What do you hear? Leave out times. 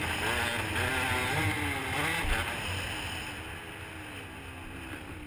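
Dirt bike engine revving up and down as it is ridden around a motocross track, picked up by a camera on the bike, with wind rushing over the microphone.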